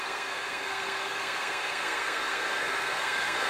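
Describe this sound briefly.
Webb Model 20-1/2GX60 gap-bed engine lathe running with its power cross feed engaged: a steady mechanical hum with several held tones, growing slightly louder.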